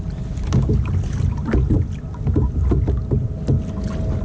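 Wind buffeting the microphone and choppy water slapping a plastic kayak hull: a steady low rumble with irregular small knocks and clicks.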